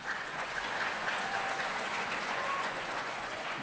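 Audience applauding: a steady patter of clapping that starts just after the speaker stops and runs on for several seconds.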